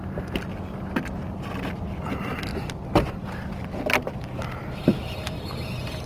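A few sharp knocks and clicks as a long trolling rod is lifted out of its holder and worked against a hooked crappie, the loudest about two and a half and three and a half seconds in. Under them runs the steady low hum of the boat's motor at trolling speed.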